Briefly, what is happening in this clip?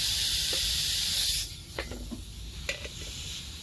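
Pneumatic air ratchet on a pulley nut.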